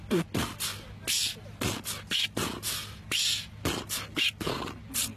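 A man beatboxing: a quick, uneven run of vocal percussion, low kick-like thumps mixed with hissing snare-like sounds, about three or four a second.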